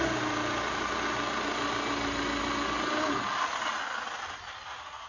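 Electric drill with a spade bit boring a hole into a thick wooden plank, the motor running at a steady speed. About three seconds in it slows and winds down.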